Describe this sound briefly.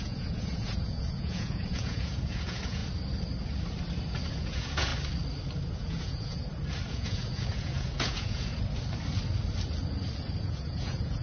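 Insects shrilling steadily at a high pitch, with scattered light clicks and knocks over a low rumble.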